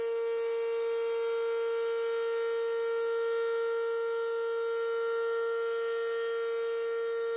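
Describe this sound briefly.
ACA Banshee 115 outdoor warning siren sounding its steady full-alert test signal: one held pitch that does not rise or fall, with slow, slight swells in loudness.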